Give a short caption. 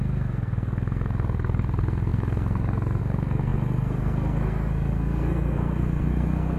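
Honda H'ness CB350's air-cooled single-cylinder engine and exhaust running on the move, its pitch shifting several times with the throttle.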